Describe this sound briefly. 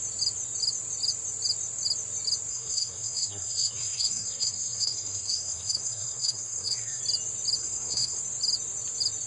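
Insects in a summer field.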